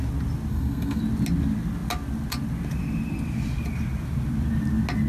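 A few light, separate clicks of a small screwdriver working the tiny back-plate screws of a Garmin vívofit jr 2 watch, over a low steady background rumble.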